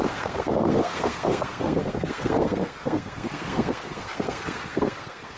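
Wind buffeting the microphone in irregular gusts over the wash of river water, loudest in the first few seconds and easing off toward the end.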